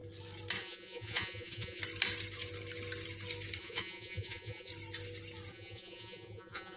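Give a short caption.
Metal fork whisking eggs in a ceramic bowl: a fast, continuous clinking and scraping of the fork against the bowl.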